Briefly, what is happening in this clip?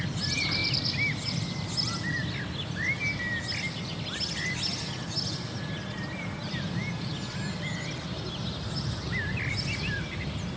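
Several songbirds singing, with short rising and falling whistles and quick chirped trills scattered throughout, over a steady low rumble.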